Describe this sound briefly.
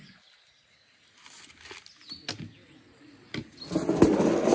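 A run of short handling sounds, sharp clicks and soft rustles, with birds chirping faintly.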